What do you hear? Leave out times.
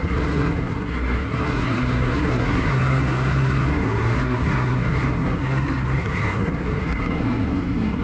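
Ski-Doo Expedition Xtreme snowmobile engine running under way, its pitch dipping and rising again several times as the throttle eases and opens, over a steady rushing noise.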